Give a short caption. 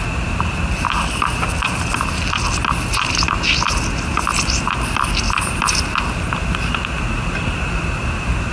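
Hand trigger sprayer squirting leak-detection bubble solution onto the brazed joints of a heat pump's reversing valve during a leak search.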